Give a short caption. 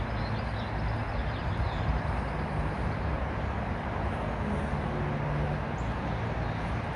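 Outdoor ambience.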